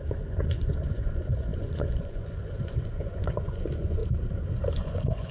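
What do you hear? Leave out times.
Muffled underwater sound: a low rumble of moving water with scattered sharp clicks and knocks.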